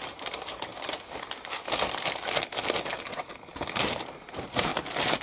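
Thin clear plastic kit bag crinkling and rustling under a hand as it is handled, with irregular crackles throughout.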